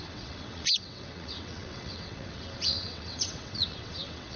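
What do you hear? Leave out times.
Sparrows and other small songbirds chirping in short, sharp calls at irregular intervals, over a steady low background rumble.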